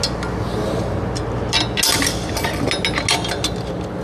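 Steel clinking and clicking as snap ring pliers and a screwdriver work a snap ring into its groove on a transmission clutch drum held down in a press. A cluster of sharp clinks comes between about one and a half and three and a half seconds in, the loudest near two seconds.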